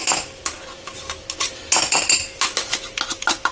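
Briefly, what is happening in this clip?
Metal spoon clinking and scraping against a ceramic bowl and a plastic yogurt cup as yogurt is spooned out and stirred into chopped dates and walnuts: irregular clusters of sharp clinks.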